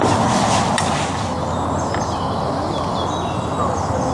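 A goose honks once at the start, then small birds chirp faintly and high-pitched, over a low outdoor hiss. Two light clicks come about half a second and just over half a second in.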